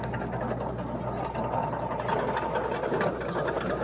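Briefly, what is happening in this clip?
Small crawler bulldozer's diesel engine running steadily under load as it pushes a blade-load of loose soil.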